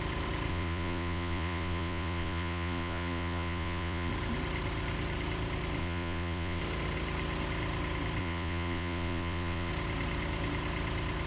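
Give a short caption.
Engine of a small trailer-mounted borehole drilling rig running steadily at an even speed.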